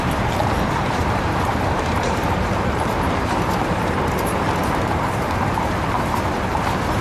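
Horse hooves clip-clopping on a street over a steady low rumble of street noise.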